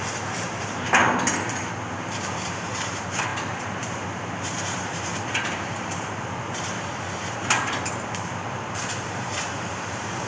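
Laser cutting machine cutting a steel sheet: a steady hiss broken by four sudden sharp pops about two seconds apart, the loudest about a second in.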